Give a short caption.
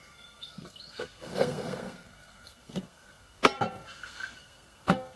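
Kitchen utensils on a wooden cutting board and an enamel camp plate: a knife tapping and scraping on the board, and the plate and cutlery clinking while a sandwich is cut and plated.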